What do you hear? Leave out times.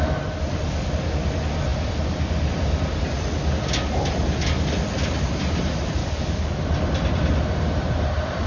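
Freight train cars rolling slowly past on curved track.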